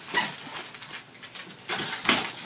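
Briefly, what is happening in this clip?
A smooth collie rustling and tearing at a present wrapped in shiny silver paper with her mouth: irregular short crinkles and rips.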